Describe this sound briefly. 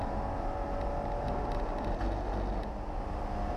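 Race car engine heard from inside the stripped cabin, pulling hard at speed with its pitch climbing slowly in a high gear, over steady road and wind noise.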